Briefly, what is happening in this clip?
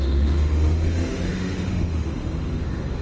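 Diesel engine of a front-engined Mercedes-Benz OF-1623 bus running as the bus pulls out and moves off along the road.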